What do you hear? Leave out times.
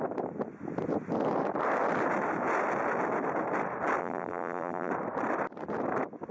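Wind buffeting the camera's microphone.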